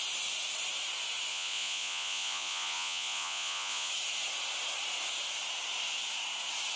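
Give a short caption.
Self-service car-wash pressure washer spraying water onto a walk-behind tiller: a loud, steady hiss.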